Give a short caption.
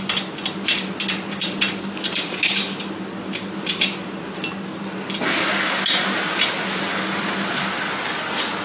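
Irregular clicks and rattles of small hardware as a rubber foot is bolted by hand to the underside of a small air compressor tank, over a steady low hum.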